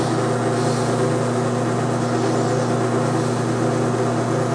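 La Marzocco Linea Mini espresso machine's pump running during a shot extraction, a steady low hum, with a single short click just before the end.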